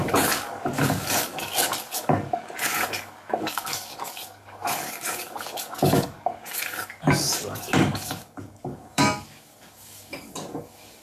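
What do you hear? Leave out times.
Wooden spoon stirring thick sauce in a stainless steel saucepan, scraping and knocking against the pan's sides and bottom in irregular strokes.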